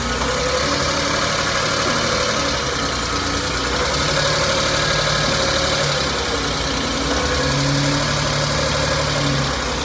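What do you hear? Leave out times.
1994 Suzuki Carry kei truck's small three-cylinder engine idling steadily.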